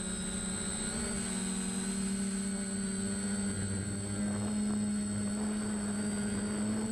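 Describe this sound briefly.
DJI Flamewheel F450 quadcopter's motors and propellers humming steadily in flight, heard from the camera on board, the pitch drifting a little up and down, over a constant high whine.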